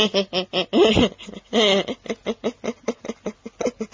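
Laughter: a long string of quick, short laughs, several a second, with a few longer laughs at the start.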